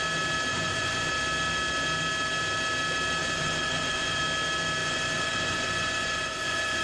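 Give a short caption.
Steady helicopter engine and rotor noise: a constant high whine over a low rumble, unchanging throughout.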